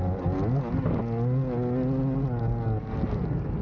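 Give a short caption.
Motocross bike engine at race pace, its pitch rising and falling over and over as the throttle is opened and closed through the gears, with scattered knocks from the track.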